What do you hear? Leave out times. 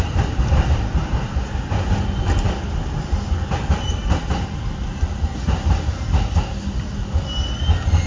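Commuter train's wheels and running gear rumbling and clacking over rail joints as it slows into a station, heard from inside the car.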